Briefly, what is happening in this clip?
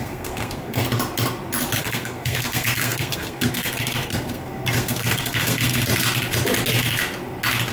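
Mechanical keyboard with newly fitted keycaps being typed on fast.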